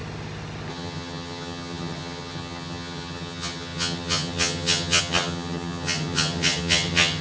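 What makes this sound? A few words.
hammer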